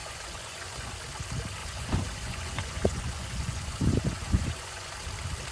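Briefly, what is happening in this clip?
Air bubbles from a pond aerator's air stones, running at its highest setting, rising and breaking at the water surface with a steady trickling fizz.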